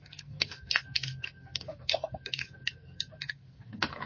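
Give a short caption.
A metal spoon beating raw eggs in a glass dish.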